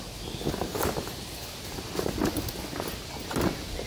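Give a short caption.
A large soft-sided fabric bag being handled and pulled open: faint scattered rustling with a few short, sharp clicks.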